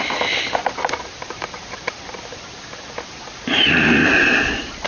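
A few small clicks and taps as a wooden stamp is handled and pressed onto paper, then, about four seconds in, a loud breath out lasting about a second.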